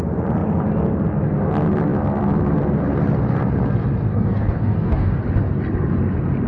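Propeller warplanes flying low past the crowd, their piston engines making a steady drone, with a couple of dull bangs from the show's pyrotechnic explosions about one and a half and four and a half seconds in.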